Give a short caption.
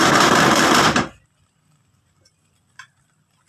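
A spoon scraping thick semolina and coconut halwa around an aluminium pan.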